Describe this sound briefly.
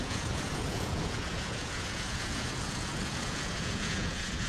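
Steady rushing of whitewater rapids, mixed with wind buffeting the helmet-mounted camera's microphone.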